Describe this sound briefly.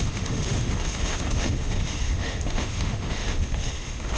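Downhill mountain bike running fast over a rough dirt trail: tyres rumbling on the ground and the bike clattering with repeated knocks over rocks and roots.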